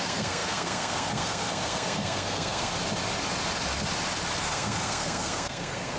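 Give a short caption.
Heavy rain and rushing, splashing flood water as cars drive through a flooded street, a steady hiss that jumps abruptly in level a few times.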